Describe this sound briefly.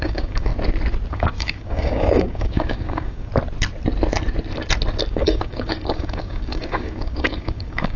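Close-miked eating sounds: wet chewing and smacking of a mouthful of beef meatball soup with rice vermicelli, in short irregular clicks.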